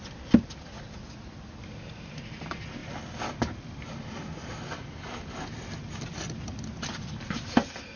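A sharp knife blade drawn through leather along the steel back of a handsaw, a steady rough scraping. Three sharp clicks stand out: one about half a second in, one near the middle and one near the end.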